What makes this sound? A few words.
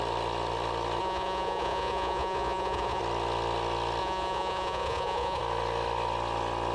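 tire inflator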